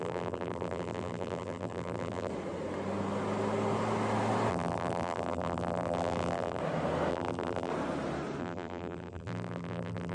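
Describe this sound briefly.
4x4 SUV engines running under load at fairly steady revs, with a rushing noise over them; the sound changes abruptly several times, as one driving clip cuts to another.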